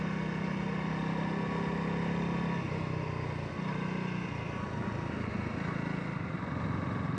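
Honda CRF250L single-cylinder motorcycle engine running steadily while riding, heard from the bike itself along with road and wind noise. The engine note drops about two and a half seconds in and shifts again a second later.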